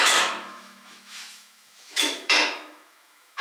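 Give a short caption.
HBM 128 metal band saw cutting metal, a steady loud rasp over the motor's hum.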